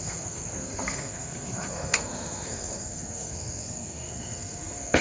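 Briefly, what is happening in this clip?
Crickets chirping in a steady high-pitched drone.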